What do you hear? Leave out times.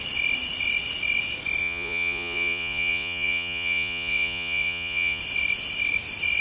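Insects chirping steadily.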